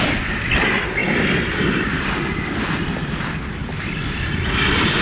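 Rushing wind noise buffeting the microphone, swelling at the start and again near the end.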